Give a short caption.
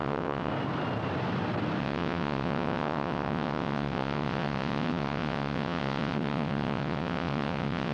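Continuous roar of a huge underwater rock-demolition blast and the mass of water and rock it throws up, on an old newsreel soundtrack: one even rush of noise that holds steady without breaks.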